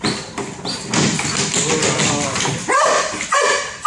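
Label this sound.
dog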